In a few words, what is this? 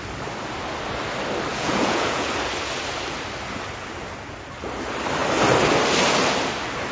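ocean waves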